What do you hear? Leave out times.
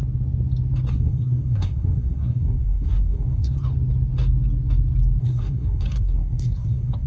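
Close-miked eating sounds: soft chewing and small mouth clicks on a spoonful of soft-serve ice cream with crunchy bits. Under them runs a steady low hum of an idling engine.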